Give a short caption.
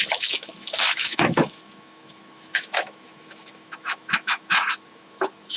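Trading-card box and foil card pack being opened by hand.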